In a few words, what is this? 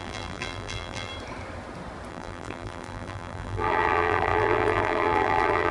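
train horn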